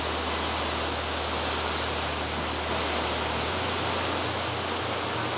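Steady rushing noise over a low hum: the running of a coal-fired campus steam plant. The hum shifts slightly a little past halfway.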